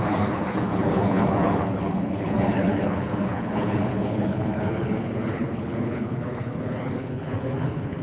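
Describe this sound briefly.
Airbus A319 jetliner passing overhead after takeoff: loud jet engine noise with a steady hum of tones through it, slowly fading as the aircraft flies away.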